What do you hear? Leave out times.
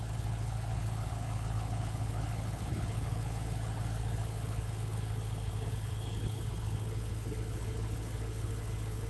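2008 Ford Mustang Roush 427R's supercharged 4.6-litre V8 idling steadily, heard from the open engine bay.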